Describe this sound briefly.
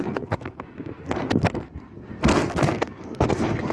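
Handling noise from a phone held against cloth: irregular rubbing and rustling with scattered knocks and bumps.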